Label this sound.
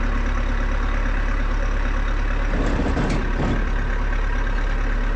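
skid steer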